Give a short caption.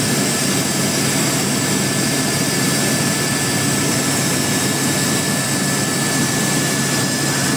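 Helicopter in flight, heard from inside the cabin: a constant loud drone of engine and rotor with a steady high whine over a low hum.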